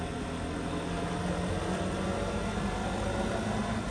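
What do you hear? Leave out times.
Motorcycle engine running under way, its note rising and falling with the throttle as it takes the bends, with wind and road noise rushing past.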